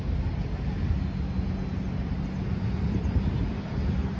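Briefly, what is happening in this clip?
Road traffic noise: a steady low hum of vehicles on the bridge, with a car and a motorcycle passing close by.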